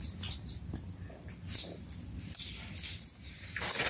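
Close-up eating noises: mouth smacking and chewing in several short bursts, the loudest near the end, over a thin high-pitched whine that comes and goes.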